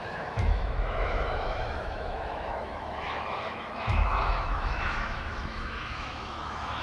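Radio-controlled scale model of a Horten 229 flying wing passing overhead, its small jet engine giving a steady rushing sound with a thin high whine in the middle. A low rumble starts suddenly about half a second in and again about four seconds in.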